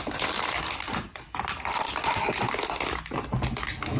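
Plastic-foil pad packet (ZOLL CPR Uni-padz) crinkling as it is handled and pressed into place on the back of the defibrillator, in irregular bursts with a brief pause a little after a second in.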